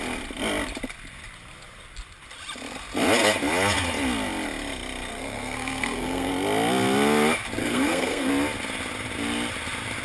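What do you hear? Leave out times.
Dirt bike engine heard from on board, revving up and down over rough trail with knocks and clatter from the ground.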